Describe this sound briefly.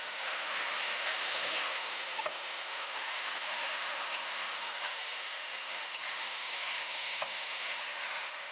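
Beef and seaweed sizzling as they sauté in a stainless steel pot, stirred with a wooden spoon that knocks and scrapes against the pot.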